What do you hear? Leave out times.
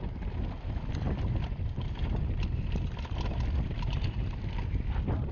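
Wind rushing over the microphone of a mountain bike descending a dirt trail at speed, with the tyres running over dirt and the bike rattling over bumps in many sharp clicks.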